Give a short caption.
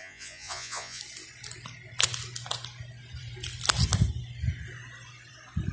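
Clear plastic coin-album pockets crinkling and crackling as fingers work a coin out of its sleeve, in irregular bursts of sharp crackles.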